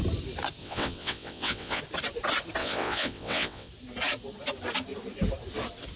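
Steel brick trowel scraping mortar along a concrete lintel and into the joint: a quick, irregular series of short scrapes, thinning out near the end.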